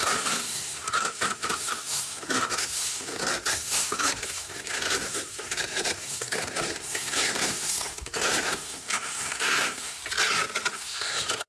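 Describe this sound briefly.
Thick frost build-up inside a freezer being scraped off with a scraper blade.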